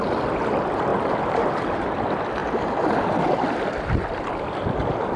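Steady rushing of wind on the microphone mixed with small waves washing over a shallow rocky reef, with a dull bump about four seconds in.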